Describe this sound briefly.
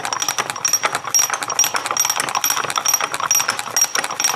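Ratchet mechanism of a restored circa-1925 W.E. Pratt Model T jack being worked by its handle: the pawl (dog) clicks rapidly over the gear teeth, a steady metallic clicking with a faint ring.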